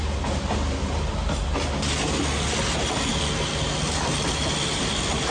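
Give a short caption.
An old ICF passenger coach rolling over the tracks, heard through its open door: a steady low rumble with irregular wheel clicks over rail joints and points.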